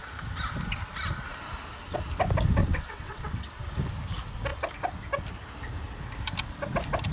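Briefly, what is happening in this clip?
Chickens clucking in runs of short, quick clucks that come and go, over a low rumble of wind on the microphone.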